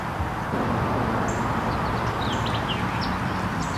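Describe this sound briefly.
Steady low rumble of wind on the microphone.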